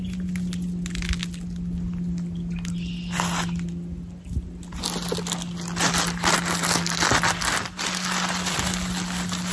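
Crinkling and rustling as dry bare-root asparagus crowns and their packaging are handled, with scattered small crackles, busiest in the second half. A low steady hum runs underneath.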